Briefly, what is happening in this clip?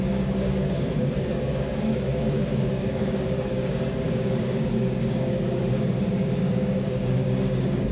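Formula 3000 race car's V8 engine running at a steady idle, with small shifts in pitch.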